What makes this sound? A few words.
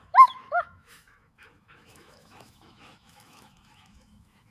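dog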